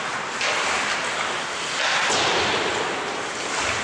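Ice hockey play in an echoing rink: a steady hiss of skates on the ice, with two sharp impacts, about half a second and about two seconds in, ringing through the arena.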